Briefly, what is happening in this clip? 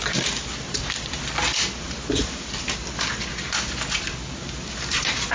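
Plastic Blu-ray case and its packaging being handled: scattered light clicks and rustling.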